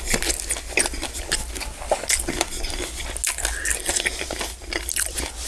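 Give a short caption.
Close-miked chewing of a bite of chicken club sandwich: irregular mouth clicks and smacks.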